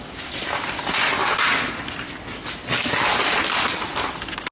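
Light knocks, clicks and rustling of handling, in two short bursts, with the sound cutting out for an instant near the end.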